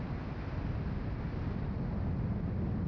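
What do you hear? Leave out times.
Wind buffeting the microphone: a steady low rumble that swells and eases.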